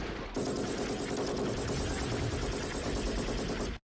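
Loud, sustained automatic gunfire: one unbroken stream of rapid shots, growing denser about half a second in, that cuts off suddenly at the end.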